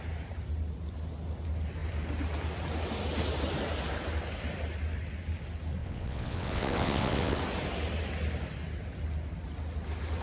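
Small Lake Michigan waves washing onto the shore, a swell of surf every three to four seconds over a steady low rumble.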